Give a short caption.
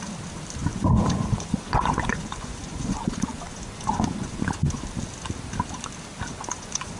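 Underwater sounds picked up by a diver's camera: scattered sharp clicks and short, low gurgling knocks at irregular intervals, a few of them louder than the rest.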